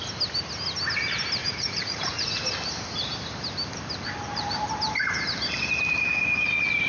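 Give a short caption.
Wild songbirds singing in a mixed chorus: rapid high chirps and trills with longer whistled notes and a few lower notes, coming in bursts with short lulls. Under them, a faint steady wash of small waves lapping on a pebble lakeshore.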